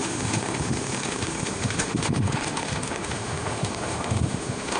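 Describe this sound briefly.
Bicycle riding noise: irregular low knocks and rattles as the bike goes over bumps, over a steady background noise.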